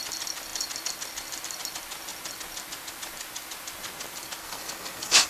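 Small dog licking and nosing at a leather couch cushion: faint, rapid ticking and clicking, with one short louder noise near the end.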